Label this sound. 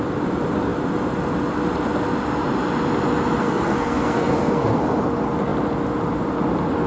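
traffic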